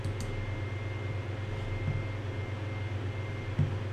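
Two quick computer-mouse clicks about a third of a second in, then a single faint tap near the end, over a steady low hum with a faint high whine.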